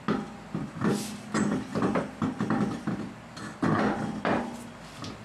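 Impact wrench in short bursts spinning lug nuts loosely onto a wheel's studs, among metallic clinks and knocks from the nuts and socket. The loudest bursts come about a second in and again about four seconds in.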